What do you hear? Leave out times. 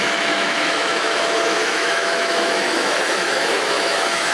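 Hoover Jovis 550-watt corded handheld vacuum cleaner running steadily and noisily, sucking up bits of cut paper.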